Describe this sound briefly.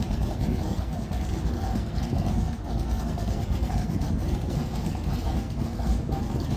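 Motorboat engines running.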